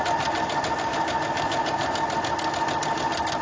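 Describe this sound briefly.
Brother SM8270 computerized sewing machine stitching out a letter character.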